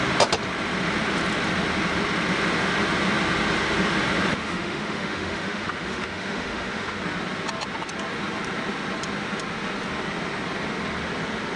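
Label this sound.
kitchen noise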